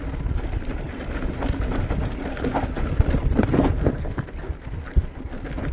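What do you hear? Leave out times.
Commencal Meta Power electric mountain bike ridden over a trail: wind rumbling on the microphone, with a steady stream of clicks and rattles from the tyres and bike over rough ground, and a faint steady hum.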